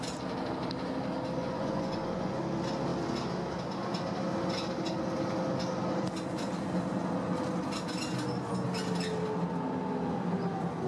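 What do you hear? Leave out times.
Inside a Heuliez GX 417 bus under way.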